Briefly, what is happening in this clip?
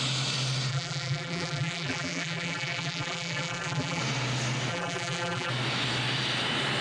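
Douglas DC-3 re-engined with modern engines at takeoff power, a loud steady drone with a high whine, on its takeoff roll and climb-out.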